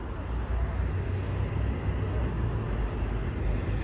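Airplane passing overhead: a steady, broad roar with an uneven low rumble underneath.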